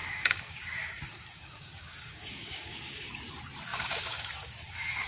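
Hooked fish thrashing at the surface of a pond, splashing and churning the water, with the biggest splash about three seconds in.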